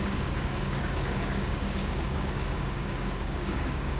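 Heavy-haul truck engine running steadily close by, a constant low drone.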